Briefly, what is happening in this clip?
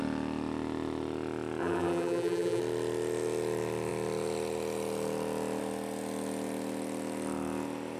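Cordless Bosch jigsaw running with a T313AW toothless knife blade, cutting through 2-inch green foam board insulation.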